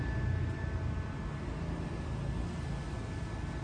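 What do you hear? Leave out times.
A handheld mini electric fan running right at the microphone.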